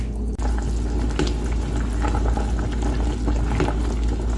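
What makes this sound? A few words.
boiling pot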